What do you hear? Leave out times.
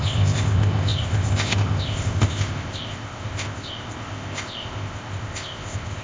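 A bird chirping.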